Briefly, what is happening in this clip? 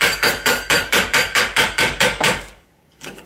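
A hammer taps quickly on the chisel blade of a Ryobi door latch installation tool, driving it into the edge of a wooden door to cut out the latch recess.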